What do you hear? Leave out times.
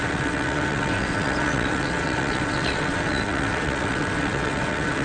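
Steady hiss and electrical hum of an old camcorder's audio track.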